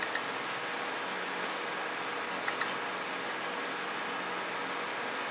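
Computer mouse button clicked three times, each click a quick pair of faint ticks, over quiet room hiss.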